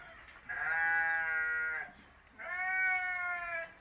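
Sheep bleating twice as it is held and sheared: two long bleats of a little over a second each, about half a second apart.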